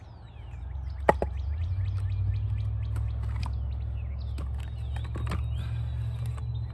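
Small birds chirping again and again, with one sharp knock about a second in, over a steady low rumble that swells during the first two seconds and then holds.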